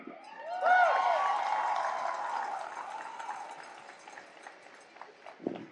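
Audience applauding, with a few cheering voices about a second in. The applause dies away gradually over the next few seconds.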